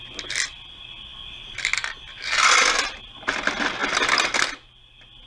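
A small plastic Playmobil toy wheelie bin clicking on the garbage truck's tipping lifter. Then, a couple of seconds in, it empties: the toy scrap-metal pieces inside pour out in a loud rush and rattle down into the truck's hopper for about another second.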